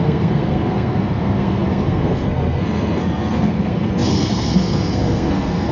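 Steady low rumble heard from inside a 2011 NABI 40-SFW transit bus running on its Cummins ISL9 diesel engine. A hiss comes in about four seconds in and lasts under two seconds.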